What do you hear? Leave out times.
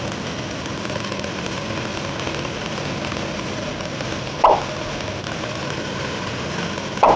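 Electric cotton candy machine running, a steady whirring hiss from its spinning head as sugar floss is wound onto a stick.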